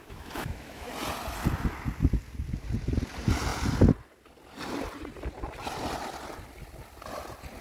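Small waves breaking and washing up a pebble beach, with wind buffeting the microphone in a low rumble that stops abruptly about halfway through.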